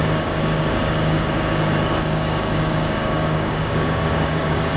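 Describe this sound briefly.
An engine running steadily at constant speed: a loud low drone with a few steady higher tones over it.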